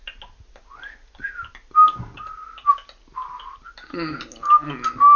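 A person whistling a short run of held and gliding notes, loudest near the end, with a voice coming in over it from about four seconds in.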